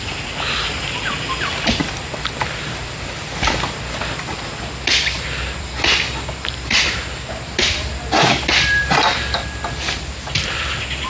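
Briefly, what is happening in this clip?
Long-pole oil palm sickle (egrek) being pulled against a frond stalk high in the palm.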